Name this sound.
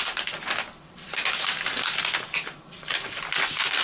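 chalk marking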